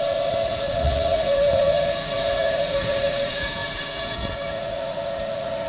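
High-speed spindle of a DATRON CNC milling machine running with a steady high-pitched whine over a hiss of coolant spray, while a small tool drills into a part. The sound eases a little about halfway through.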